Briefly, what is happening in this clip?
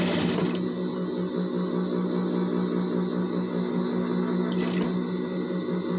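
Industrial straight-stitch sewing machine sewing a folded finishing seam through denim. It runs with a steady hum, in several louder stitching runs.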